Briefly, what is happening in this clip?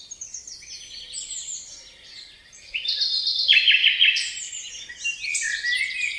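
Birds singing and chirping, many short calls and trills overlapping into a continuous chorus.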